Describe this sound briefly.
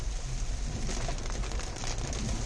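Loud, steady rumble of a vehicle being driven in the rain: road, wind and rain noise.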